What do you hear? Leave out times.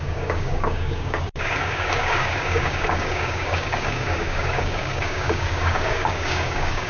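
Butter cooking down into ghee in a kadhai while a wooden spatula stirs it.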